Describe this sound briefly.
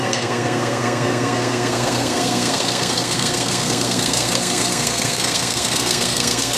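Homemade wood lathe running, with a steady motor hum under the scraping noise of a scraper cutting across the face of a spinning wooden bowl blank. The sound starts abruptly just after the opening, and the cutting noise eases for a moment a few times as the tool is shifted.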